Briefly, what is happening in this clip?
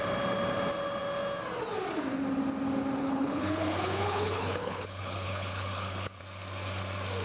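JBF KW 765 yarn ball winding machine running. Its drive whine rises in pitch, holds steady, dips and climbs again.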